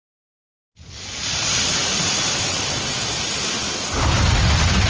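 Silence, then a steady hiss of background ambience fades in about a second in, growing fuller with a low rumble about four seconds in.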